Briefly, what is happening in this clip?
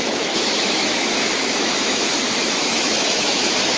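Waterfall heard close by.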